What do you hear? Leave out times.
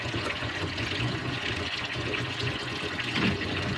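Kitchen faucet running steadily into a stainless steel sink, with a few faint knocks of things being handled nearby.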